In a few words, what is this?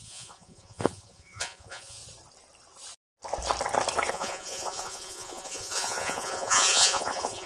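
boiling gravy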